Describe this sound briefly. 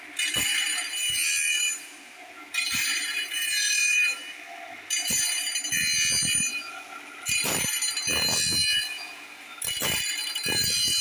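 Automatic bandsaw-blade sharpener grinding the teeth of a steel bandsaw blade with its abrasive wheel.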